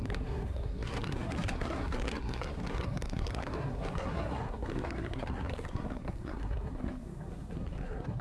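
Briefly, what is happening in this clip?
Wind buffeting the microphone of a camera on a moving motorbike, in loud irregular gusts, with the bike's engine and road noise running underneath.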